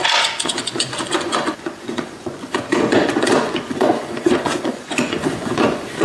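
Irregular clicks and knocks from a hand tool and the plastic centre-console trim as a stubborn, too-short bolt is worked into place by hand. The louder knocks come about three seconds in and again about five seconds in.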